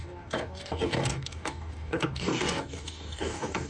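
Light clicks and scraping of a long screw being worked by hand through a hidden hanger bracket inside a metal gutter, with a scattered run of short knocks and a longer rasp a little past halfway.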